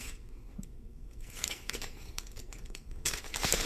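Clear plastic bags of diamond-painting drills crinkling as they are handled and set down on a table. The crinkling is soft at first and louder near the end.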